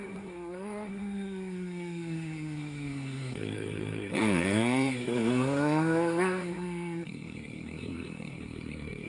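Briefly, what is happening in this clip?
Triumph Street Triple 675's inline three-cylinder engine revving as the bike is ridden around, its pitch rising and falling again and again.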